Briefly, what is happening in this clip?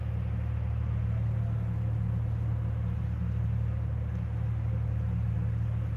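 A boat's engine running steadily, a low, even hum with a hiss of wind and water over it.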